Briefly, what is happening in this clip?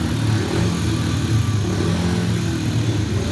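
Four speedway bikes' 500 cc single-cylinder methanol engines revving together at the starting gate.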